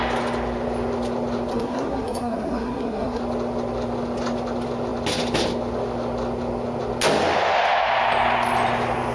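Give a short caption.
Springfield Armory M1A semi-automatic rifle firing .308 rounds.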